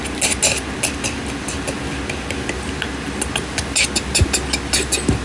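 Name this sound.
screen tapping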